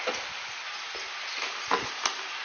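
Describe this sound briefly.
Kitchen knife cutting raw meat and bone on a wooden cutting board: irregular knocks and taps of the blade against the board.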